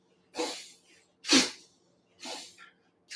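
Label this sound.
breathing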